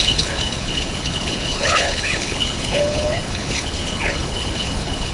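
Beagles giving a few faint, short yips and barks, spaced about a second apart, as they work a cottontail rabbit's scent.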